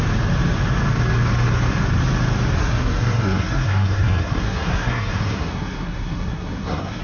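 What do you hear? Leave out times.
City traffic rumble with a motor vehicle's engine that grows louder.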